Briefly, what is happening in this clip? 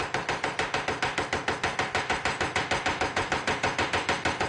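A salt dispenser worked hard and fast over a breakfast plate.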